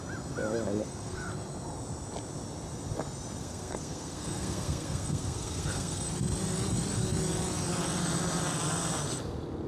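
GAUI 330X-S quadcopter's electric motors and propellers whining with a steady high tone, growing louder as it comes in to land on a dead battery, then cutting off suddenly about nine seconds in as the motors stop.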